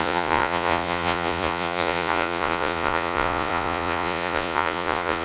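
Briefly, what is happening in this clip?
Steam-hauled passenger train behind GWR Modified Hall 4-6-0 No. 6990 Witherslack Hall passing close by, the wheels clicking rhythmically over the rail joints.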